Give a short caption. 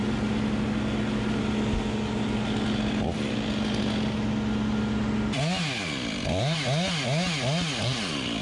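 Husqvarna T540i XP battery-powered top-handle chainsaw running and cutting wood.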